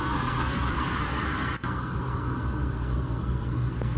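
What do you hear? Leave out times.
Steady airliner engine rumble, broken by abrupt cuts between clips.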